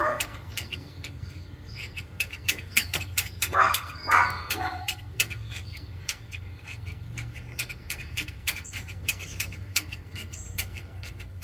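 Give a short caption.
An umbrella cockatoo's claws clicking and tapping on a glass tabletop as it walks, in quick irregular taps.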